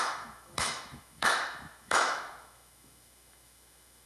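One person's slow hand claps, four evenly spaced claps about two-thirds of a second apart, each ringing on briefly in a reverberant church hall.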